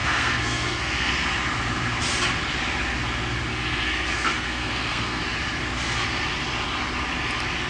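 Distant diesel locomotive rumbling steadily, with short hisses of air about two and five and a half seconds in.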